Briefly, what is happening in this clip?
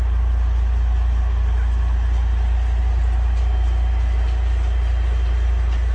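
Steady low hum that keeps an even level throughout.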